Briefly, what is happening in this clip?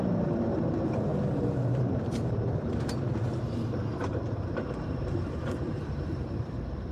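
Engine and road noise inside a lifted Jeep on 40-inch tires while driving. The engine note falls and the noise gradually eases as the Jeep slows.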